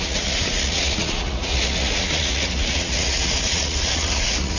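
Wind buffeting the microphone as a steady low rumble, with faint crinkling of a thin plastic bag being pulled over and tied around a scooter seat.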